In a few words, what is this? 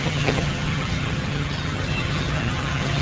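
engine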